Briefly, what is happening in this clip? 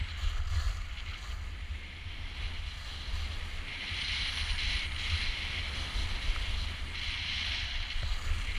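Wind buffeting the microphone of a camera carried while skiing downhill, over a steady hiss and scrape of skis on snow that swells and fades with the turns.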